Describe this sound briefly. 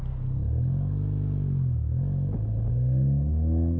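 Big-turbo Ford Focus ST engine and exhaust under way.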